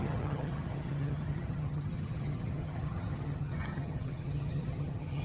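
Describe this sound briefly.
Wind rumbling on the phone's microphone, with street traffic noise underneath.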